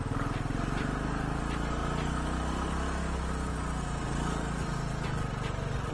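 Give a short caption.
Royal Enfield Classic's single-cylinder engine running under load as the motorcycle climbs a rough dirt track, its engine speed rising and easing off several times, with light rattles over the bumps.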